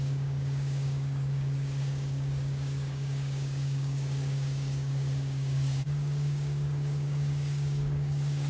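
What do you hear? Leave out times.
Motorboat engine running with a steady hum.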